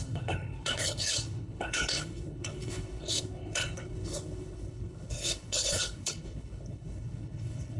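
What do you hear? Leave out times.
A metal spoon scraping and clinking irregularly against the inside of an aluminium bowl as butter is spread to grease it.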